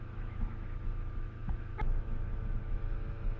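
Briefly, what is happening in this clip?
Motorboat engine running steadily at speed while towing a water-skier, a droning hum over the rush of the wake.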